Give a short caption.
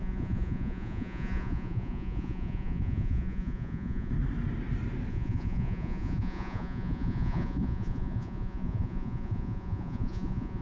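Road noise inside a moving taxi: a steady low rumble of engine and tyres.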